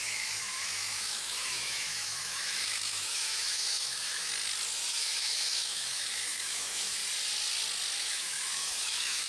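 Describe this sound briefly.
Body filler being sanded on a car door, a continuous loud scraping.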